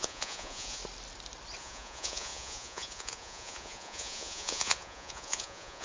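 Footsteps through grass and dry stems, with scattered crackles and rustles and a small cluster of them about four and a half seconds in.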